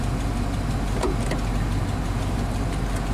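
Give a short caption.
Chevy Silverado 2500 pickup engine idling steadily, heard from inside the cab, with a few sharp clicks or knocks spread unevenly through it.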